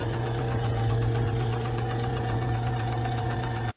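Seeburg Select-O-Matic jukebox mechanism running with a steady motor hum, cutting off abruptly just before the end.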